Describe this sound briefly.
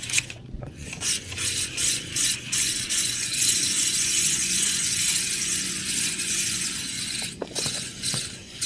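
Spinning reel cranked to retrieve the lure after a cast, a steady whirring of its gears and line, with scattered clicks and knocks from handling the rod and reel.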